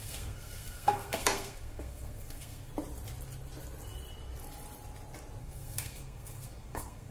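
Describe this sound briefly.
Slotted spatula scraping and knocking against a non-stick frying pan as a thick, crumbly kalakand mixture is scraped out into a paper-lined tray. There are a few sharp clinks.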